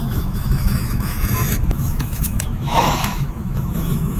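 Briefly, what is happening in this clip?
Paper sticker sheet and planner pages being handled.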